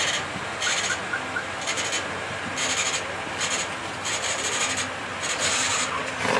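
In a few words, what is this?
rubbing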